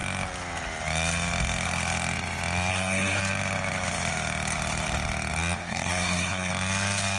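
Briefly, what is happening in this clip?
Petrol brush cutter engine running at high speed while cutting thick grass and vines. Its pitch dips and recovers again and again as the blade bites into the growth.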